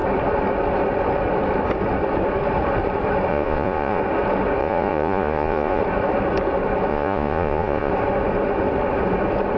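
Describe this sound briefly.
Steady, muffled wind and road rumble picked up by a bicycle-mounted GoPro Hero3 camera while riding a road bike at speed.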